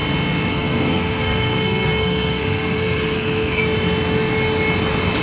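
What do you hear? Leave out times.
Car-workshop machinery humming steadily, with sharp metal clanks of tools, mostly in pairs.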